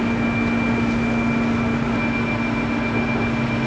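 Steady hum of machine-shop machinery, with a constant low tone and a fainter high whine over a noise floor.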